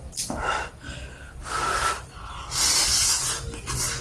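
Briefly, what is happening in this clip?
A person slurping instant noodles, with several airy slurps.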